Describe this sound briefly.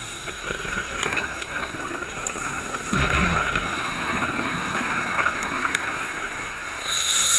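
Scuba regulator breathing underwater.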